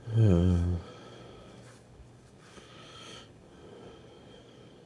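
A man's short, low hum or murmur about half a second in, then a breath out through the nose around three seconds in, over faint handling of trading cards.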